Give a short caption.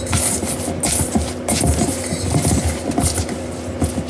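Hands working soft pizza dough in a bowl: faint, irregular squishes and taps.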